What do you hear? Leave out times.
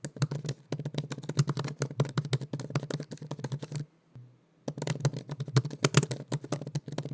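Continuous typing on a MacBook laptop keyboard: a dense run of quick, light key clicks.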